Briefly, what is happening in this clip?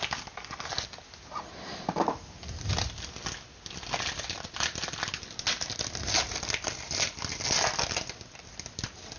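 Trading-card box's gold foil wrapping being torn open and crinkled by hand.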